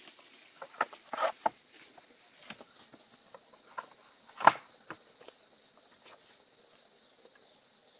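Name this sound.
bamboo poles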